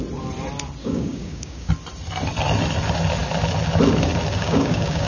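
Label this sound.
metal cup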